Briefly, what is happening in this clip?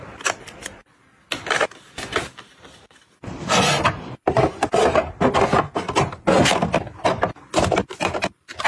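Hands handling hard plastic storage boxes and organizers, a run of sharp clicks, taps and knocks as the pieces are set in place.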